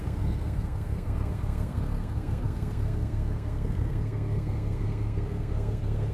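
Houseboat engine running steadily under way, a constant low hum.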